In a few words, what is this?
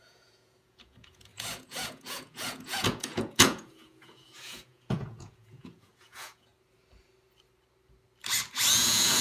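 cordless drill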